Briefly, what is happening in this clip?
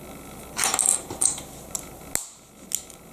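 LEGO plastic bricks clicking and snapping as they are pressed together and handled by fingers: irregular sharp clicks, a few louder than the rest, over a steady low hum.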